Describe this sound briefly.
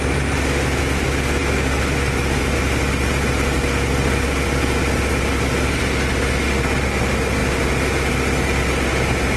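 Light single-engine airplane's engine and propeller heard from inside the cockpit, a steady loud drone in flight.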